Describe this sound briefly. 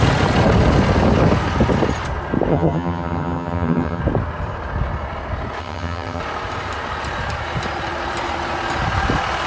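A 1989 Ford L9000 truck's Caterpillar diesel engine idling steadily with the hood tilted open.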